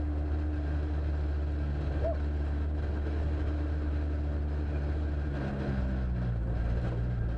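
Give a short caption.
Onboard sound of a Ligier JS49 sports prototype's Honda engine as the car slows after its hill-climb run.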